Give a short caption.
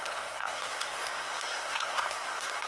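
Scissors cutting a thin clear plastic sheet.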